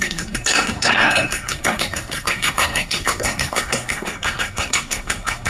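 A fork beating raw eggs in a ceramic bowl: rapid, even clicking of the tines against the bowl, with a louder clink about half a second in.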